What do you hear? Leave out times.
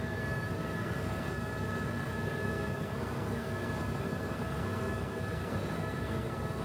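Helicopter running steadily in flight.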